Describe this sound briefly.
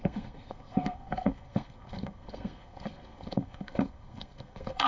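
Screwdriver working long screws out of a small 12V water pump's plastic housing: a string of irregular small clicks and scrapes, with a few louder clacks scattered through.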